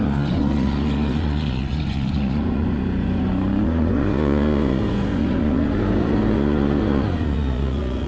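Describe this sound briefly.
Can-Am sport quad's engine under way, revving up and falling back again and again as the throttle is opened and let off.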